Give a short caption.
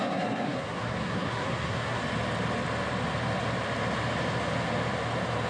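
Farm tractor engines running under load as tractors with mounted corn pickers harvest standing corn.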